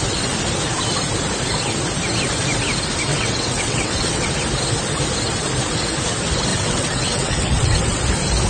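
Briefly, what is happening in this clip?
Waterfall plunging into a pool.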